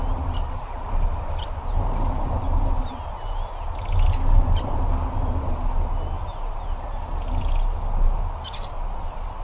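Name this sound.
insect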